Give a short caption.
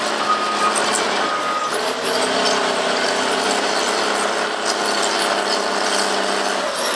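Heavy diesel earthmoving machinery running steadily, its engine note shifting a few times as the load changes.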